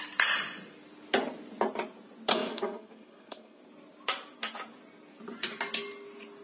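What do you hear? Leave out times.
Metal clattering: a run of sharp clinks and knocks at uneven intervals as metal parts and tools are handled on a gas stove's steel grate.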